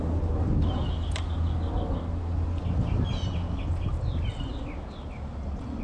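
A bird calling in a run of short, falling high notes, two to three a second, over a low steady rumble that fades partway through, with one sharp click early on.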